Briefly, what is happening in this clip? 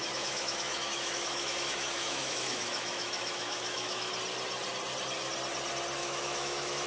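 Small electric motor of a miniature model wheat thresher running with a steady whine.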